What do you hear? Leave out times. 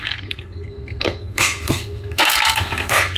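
Walnuts being cracked open with a stone on a wooden block: a long run of irregular sharp cracks and knocks, with nuts and shell pieces clattering onto a metal tray.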